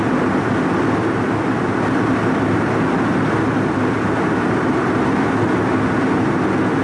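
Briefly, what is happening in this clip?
Steady cabin noise of an Airbus A319 airliner in cruise flight, an even rushing sound with a low hum underneath.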